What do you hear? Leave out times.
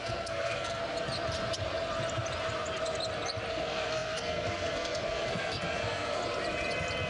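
Basketball arena crowd noise, a steady din, with a basketball being dribbled on the hardwood floor and sneakers squeaking on the court.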